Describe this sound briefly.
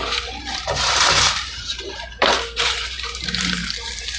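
Paper and foil fast-food wrappers and bags rustling and crinkling as they are handled and crumpled, in irregular bursts with a few sharper crackles.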